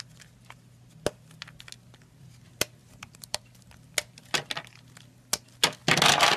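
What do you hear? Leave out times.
Thin slabs of bar soap being snapped and crushed by hand: sharp cracks scattered throughout.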